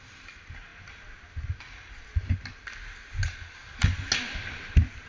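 Ice hockey skates scraping across the ice, with dull low thumps and several sharp clacks of sticks on the puck and ice in the second half. The loudest thump comes just over four and a half seconds in.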